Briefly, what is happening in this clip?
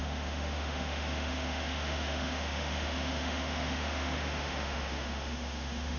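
Heavy dump truck's diesel engine running at a steady pitch while its tipper bed is raised to dump gravel.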